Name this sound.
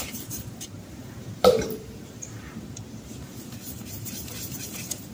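painting materials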